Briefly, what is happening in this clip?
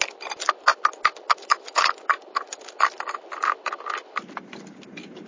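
Rapid sharp knocks and clinks of a mallet striking firewood on a chopping block, splitting it into kindling, coming in quick clusters with short pauses.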